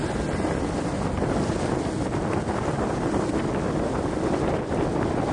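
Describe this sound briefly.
Wind buffeting the microphone over the rush of choppy water.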